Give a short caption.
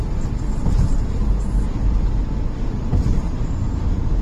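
Steady low rumble of tyres and engine heard from inside a car's cabin while driving at highway speed.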